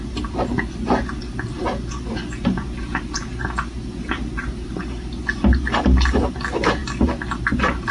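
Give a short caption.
A cat eating after tooth-extraction surgery for stomatitis.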